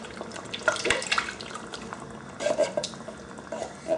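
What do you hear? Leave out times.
Thick coconut milk being scooped out of a can with a wooden spoon into a stainless steel wok: scattered scrapes and knocks of the spoon against the can, with wet plops as dollops drop into the liquid.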